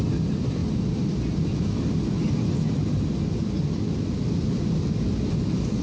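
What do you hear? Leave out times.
Steady cabin noise of a Boeing 737 on approach, heard inside the cabin at a window seat over the wing: its CFM56 turbofan engines and the airflow over the airframe with the flaps extended. The noise is low and even throughout, with no rises or breaks.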